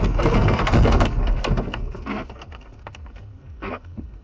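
A car crashing into trees: heavy crunching and scraping impacts for the first second or so. These die down to scattered knocks and rattles as debris settles.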